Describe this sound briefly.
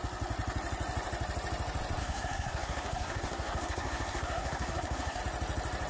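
Honda Absolute Revo single-cylinder four-stroke engine idling steadily just after a cold start, running fairly smooth despite a stretched, worn cam chain and tensioner roller.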